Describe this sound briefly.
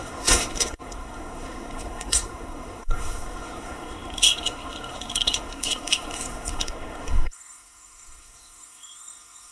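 Small metal lighter parts clicking and rattling as they are handled.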